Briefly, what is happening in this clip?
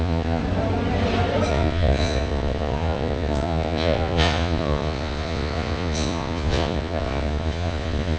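Metal hand tools clinking against a steel moulding flask as it is packed with foundry sand.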